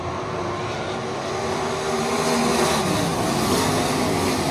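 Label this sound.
race car engine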